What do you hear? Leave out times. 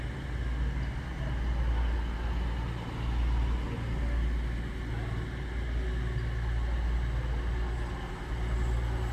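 EMR Intercity Class 222 Meridian diesel multiple unit moving past, its underfloor diesel engines giving a loud low rumble that swells and dips.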